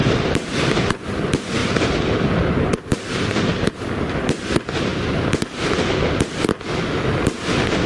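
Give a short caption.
Pyromax Volta, a 19-shot 30 mm fireworks battery, firing shot after shot.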